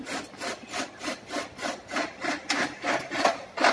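Rhythmic back-and-forth rasping strokes of a hand tool, about three a second, with one louder stroke near the end.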